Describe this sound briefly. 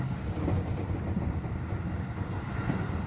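Seibu 2000N-series electric train running along the line, heard from inside the front car: a steady rumble of wheels on rail.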